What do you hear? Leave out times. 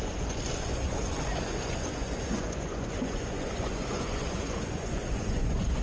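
Wind buffeting the microphone over the wash of small waves on breakwater rocks.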